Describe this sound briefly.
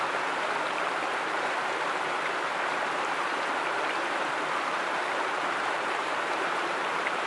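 Small waterfall cascading over stepped rock ledges.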